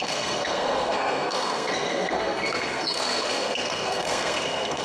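Badminton rally in a large, echoing sports hall: several sharp racket hits on the shuttlecock and brief sneaker squeaks on the wooden court, over the noise of play on neighbouring courts.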